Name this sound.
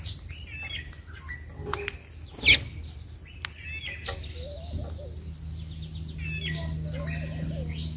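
birds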